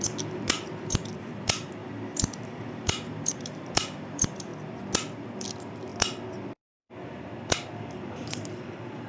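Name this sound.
pen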